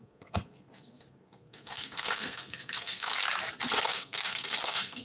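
Foil baseball-card pack wrapper being torn open and crinkled by hand, a dense crackling rustle that starts about one and a half seconds in.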